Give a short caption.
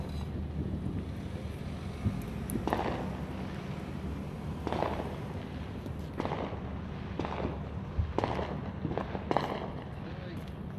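Fireworks going off in scattered sharp pops.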